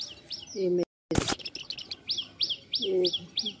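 A small bird chirping over and over, a run of short falling chirps about three a second. A voice is heard faintly in the background, and there is a brief dropout and a sharp click about one and a half seconds in.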